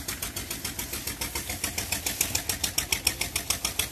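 Engine running steadily with a fast, even knock, about ten beats a second, driving the sugarcane crusher.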